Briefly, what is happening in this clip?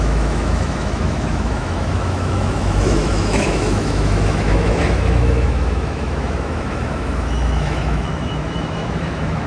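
Road traffic on a busy city street: motor vehicles driving past one after another, a low rumble that swells as each passes and fades.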